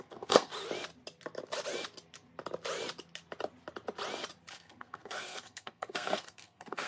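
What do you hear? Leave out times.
Cordless drill-driver backing out the speaker drivers' mounting screws in many short trigger bursts, mixed with knocks of the parts being handled and lifted out of the cabinet.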